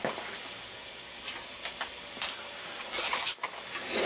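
Steady hiss with scattered rustles and knocks from a handheld camcorder being moved and handled around the belt grinder; a louder rustle comes about three seconds in.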